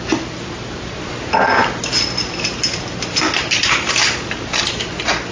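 Metal clinks and clicks of a Force FX Elite lightsaber's metal pommel cap being handled and fitted onto the metal hilt: one louder clatter about one and a half seconds in, then a run of small quick clicks.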